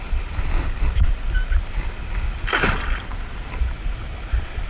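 Water sloshing and splashing as someone moves about in the river. There is a low knock about a second in and a louder splash near three seconds in, over a low rumble on the microphone.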